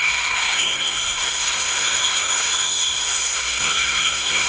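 Skilsaw 13-amp circular saw cutting through a ribbed steel wall panel. Its whine climbs in pitch over the first second as the motor comes up to speed, then holds as a steady high whine while the blade cuts the metal.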